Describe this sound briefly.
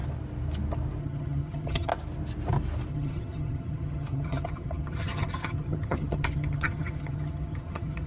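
Paper and thin cardboard being handled: a manual's pages leafed and a small cardboard box opened.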